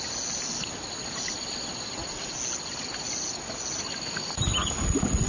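Insects trilling steadily in a high pitch, with a second, higher chirp starting and stopping every second or so. Near the end a low rumble comes in and the insect sound changes.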